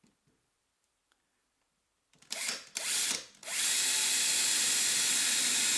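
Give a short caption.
Cordless drill boring dowel holes into the edge of a wooden panel: two short blips of the motor.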